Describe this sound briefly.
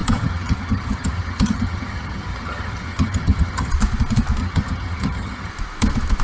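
Typing on a computer keyboard: runs of quick keystrokes.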